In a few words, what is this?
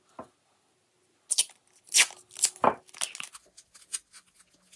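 adhesive tape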